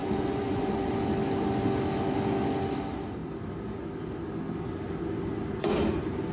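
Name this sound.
hammer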